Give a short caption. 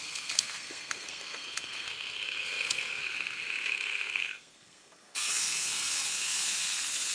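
N-gauge model trains running on the track: a steady hissing rattle of small wheels on rail.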